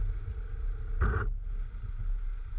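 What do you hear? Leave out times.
Mk3 VW Golf driving along a street, heard from a camera mounted low beside the front wheel: heavy wind buffeting on the microphone, which the owner blames on the roof racks, over steady engine and tyre noise.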